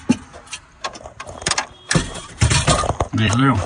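Ratchet wrench clicking and metal knocking as nuts on the truck cabin's wooden body are tightened; the nuts had worked loose because the wood dried out. A man's short voice sound comes near the end.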